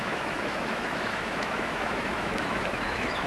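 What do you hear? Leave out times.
Steady running noise of a small fishing boat under way, its motor droning under wind and water rush on the microphone.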